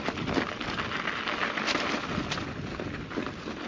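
Canyon Spectral mountain bike riding over a dirt or gravel trail: a steady crunch of tyres with many small clicks and rattles, mixed with wind rushing on the microphone.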